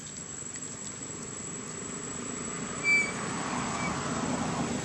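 A motor engine drones, growing steadily louder as it draws nearer. A brief high chirp comes about three seconds in.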